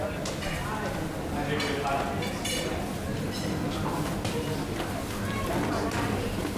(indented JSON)
{
  "title": "Agios Nikolaos, Corfu, Greece - Agiou Nikolaou Square - Πλατεία Αγίου Νικολάου (Σκαλινάδα του Άγιου Σπυρίδωνα)",
  "date": "2019-04-16 14:04:00",
  "description": "People chatting, eating and passing by.",
  "latitude": "39.63",
  "longitude": "19.92",
  "altitude": "23",
  "timezone": "Europe/Athens"
}